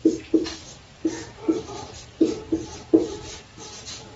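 Marker pen writing on a whiteboard: a series of short, faint strokes as letters are written.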